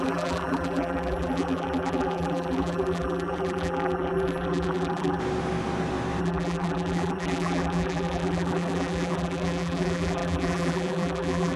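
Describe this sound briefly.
Okuma Crown L1420 CNC lathe running through a program cycle.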